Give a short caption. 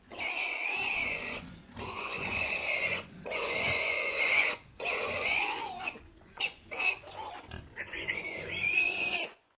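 Pigs squealing over and over.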